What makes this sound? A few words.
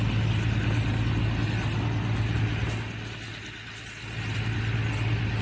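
footsteps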